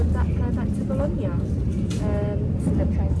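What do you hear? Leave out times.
A woman talking over the steady low rumble of a passenger train in motion, heard from inside the carriage.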